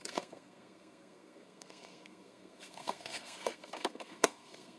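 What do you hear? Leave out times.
Handling noise from a hard plastic clamshell radio case: scattered clicks and taps as it is gripped and turned.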